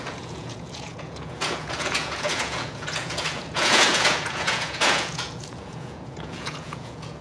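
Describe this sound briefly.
Close-miked eating of fried chicken wings: chewing and mouth sounds, with the crisp breading crackling as the wings are pulled apart by hand.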